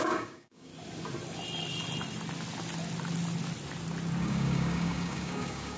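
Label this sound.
boiling curry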